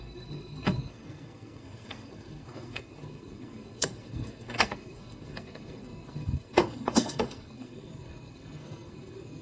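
Scattered metallic clinks and knocks as a steel tool retainer sleeve is slid onto and seated on the front barrel of a Makita HM1306 demolition hammer, the loudest cluster about six and a half seconds in.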